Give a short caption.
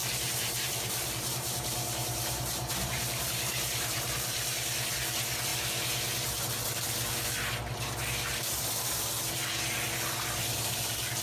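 Handheld hose sprayer running a steady spray of water, rinsing shampoo out of a dog's coat and splashing on a stainless steel grooming tub, with a steady low hum underneath.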